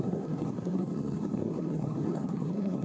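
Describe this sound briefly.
Motorcycle and scooter engines droning steadily in road traffic, mixed with road and wind noise.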